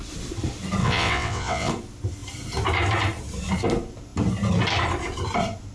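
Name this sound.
wooden chair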